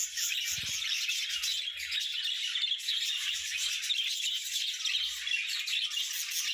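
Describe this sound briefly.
A flock of budgerigars chattering continuously: many overlapping chirps and warbles with no pause.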